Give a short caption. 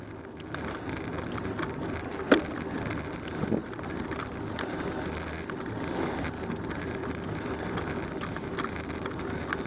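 Bicycle rolling along a paved road: steady tyre noise with a gritty crackle, small rattles and a few sharp clicks from the bike.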